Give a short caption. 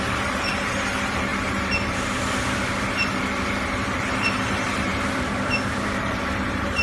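Small induction melting furnace running while it melts platinum: a steady hum over an even hiss.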